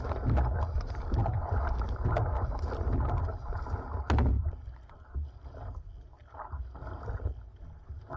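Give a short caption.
Water splashing and rushing along an outrigger canoe's hull with each paddle stroke, heard close up at the waterline.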